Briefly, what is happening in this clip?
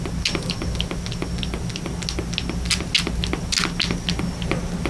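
Young kitten suckling milk from a nursing bottle.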